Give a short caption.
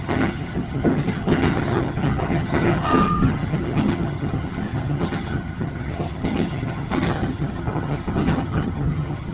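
A KiHa 200 series diesel railcar running at speed, heard from inside the carriage: a steady rumble from the engine and running gear, with the wheels clicking over rail joints.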